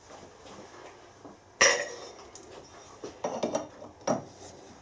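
Metal clinks of a spanner being handled and fitted to an ER collet chuck's clamping nut to tighten a milling cutter in the collet. A single sharp clink about two seconds in is the loudest, followed by a run of lighter clinks.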